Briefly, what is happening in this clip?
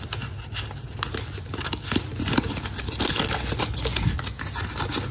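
Pokémon trading cards being flipped through in the hands, card edges sliding and flicking against each other in scattered short clicks and scrapes.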